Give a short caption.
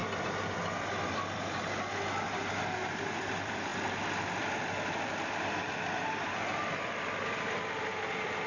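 Massey Ferguson 385 tractor's diesel engine working with a tractor-drawn straw chopper and its blower running, a loud, steady mechanical din.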